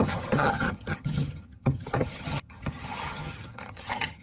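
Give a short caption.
Cardboard box and paper packaging rubbing and scraping in irregular bursts with short pauses as a parcel is opened and ceramic plates are unwrapped.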